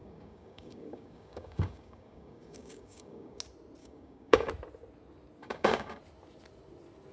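Handling noise from small parts being worked by hand: a scattering of sharp clicks and knocks, the loudest a clack about halfway through and a cluster a little over a second later.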